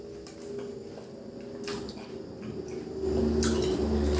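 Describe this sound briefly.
Metal spoons scraping and scooping the flesh of halved watermelons, with small clicks of spoon against the fruit.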